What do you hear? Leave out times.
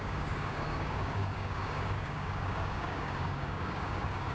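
Crane engine running steadily while it lifts a heavy beam, over constant traffic rumble.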